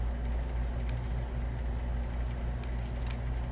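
Steady low background hum, with a faint click about a second in and a sharper short click near the end.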